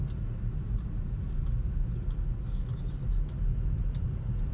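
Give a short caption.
Steady low rumble of a car driving, heard from inside the cabin, with tyre and road noise from a rough, dusty road surface and a few faint small ticks and rattles.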